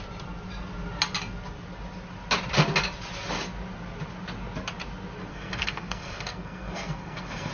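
Ceramic plates and cutlery clinking and knocking on a stainless steel kitchen counter, a few sharp knocks bunched about two and a half seconds in, over a steady low hum.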